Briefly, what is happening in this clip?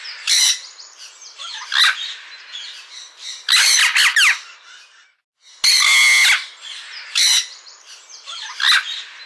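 Parrot squawking: harsh, screechy calls in short clusters.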